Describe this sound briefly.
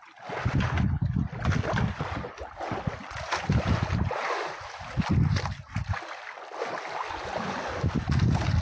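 Wind gusting on the microphone over the wash of sea waves around an outrigger boat, with irregular low rumbles and no engine running.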